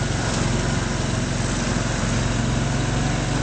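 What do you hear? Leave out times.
Engine of an Argo 6x6 amphibious ATV running steadily while the machine swims through river water.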